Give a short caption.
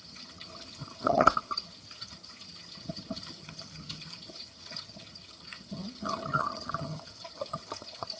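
Underwater ambience picked up through a camera's housing: a steady faint hiss with scattered small clicks and crackles.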